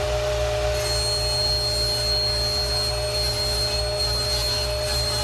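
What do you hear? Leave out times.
A low steady machine hum.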